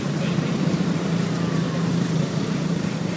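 A steady low motor hum over outdoor background noise.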